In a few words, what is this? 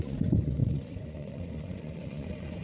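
combine harvester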